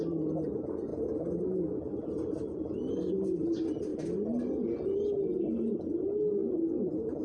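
Many domestic pigeons cooing at once: a continuous chorus of overlapping coos, each rising and falling in pitch.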